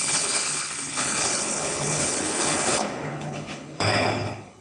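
Aerosol can of red dye penetrant spraying in a steady hiss, cutting off about three seconds in. A single sharp knock follows about a second later.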